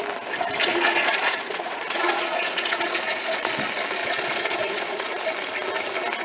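Sneakers splashing and scuffing through a shallow rain puddle strewn with wet leaves, over a steady wash of rain, loudest about half a second in.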